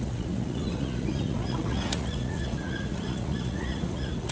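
Wind buffeting the microphone while a baitcasting reel is cranked in steadily. Over it runs a string of short high chirps, about three a second.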